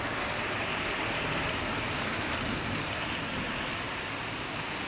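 Torrential rainstorm: heavy rain driven by strong wind over running floodwater, a loud, steady rush of noise with no breaks.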